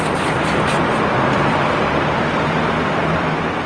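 Steady rumble of distant road traffic with a faint low hum.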